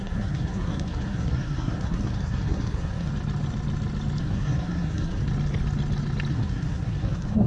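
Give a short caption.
Tohatsu 9.8 hp outboard motor running steadily at low speed with an even hum.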